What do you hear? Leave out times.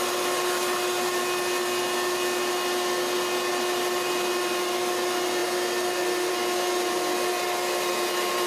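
Shop-Vac 6-gallon wet/dry vacuum running steadily, a loud continuous motor noise with a steady pitched whir.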